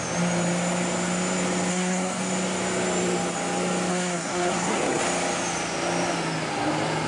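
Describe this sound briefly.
Mud trucks on huge tyres running hard at high revs through a water-filled mud pit.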